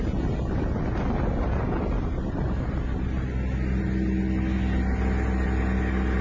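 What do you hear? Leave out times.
Mercury 50 outboard motor running the boat at speed, a loud steady drone with wind rushing over the microphone.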